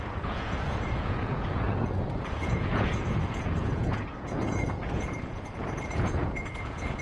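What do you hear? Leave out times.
Mountain bike descending a rocky dirt singletrack: tyres rumbling over dirt and rock with frequent knocks and rattles from the bike and camera mount, and wind buffeting the microphone.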